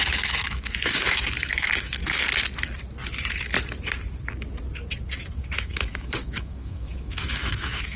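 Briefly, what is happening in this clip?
Plastic wrapping on monkey-shaped lollipop toys being crinkled and torn open by hand, in several bursts of rustling with sharp clicks of handled plastic between them.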